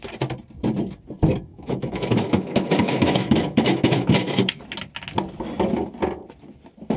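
Irregular clicking, knocking and rustling inside a stripped-out rally car cabin as the co-driver shifts about and handles things near the centre console, densest through the middle and thinning out near the end.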